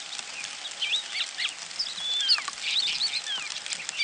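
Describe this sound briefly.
Laughingthrush nestlings begging.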